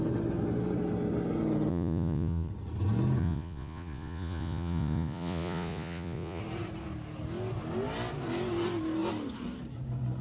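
Ford Mustang RTR drift car's engine revving hard, its pitch rising and falling as the car accelerates away. From about five and a half seconds in it revs quickly up and down through a drift, over the hiss of the spinning rear tyres.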